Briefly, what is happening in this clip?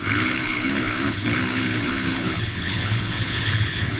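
Race quad engine running hard around a sand motocross track, its pitch rising and falling with throttle and gear changes.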